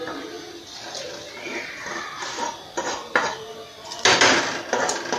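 Spoon scraping and clattering against a cooking pan as curry is dished out into a bowl: low scraping at first, then a quick run of loud knocks and scrapes from about four seconds in.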